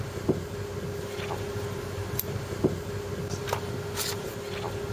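Steady hum of a tuna purse seiner's machinery and ventilation, holding one constant tone, with scattered light clicks and brief paper rustles as the pages on a clipboard are handled and turned.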